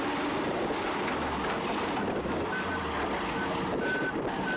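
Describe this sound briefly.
Heavy vehicle engine running loud.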